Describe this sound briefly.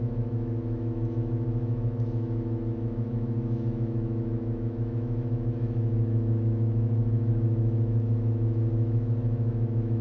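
Pipe organ holding a sustained low cluster of several notes, wavering fast and evenly where close pitches beat against each other.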